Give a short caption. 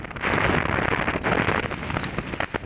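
Downhill mountain bike rattling and clattering over a rough dirt trail at speed, with many sharp knocks from the bike and tyres over rocks and roots, over a steady rush of wind on a helmet-mounted camera's microphone.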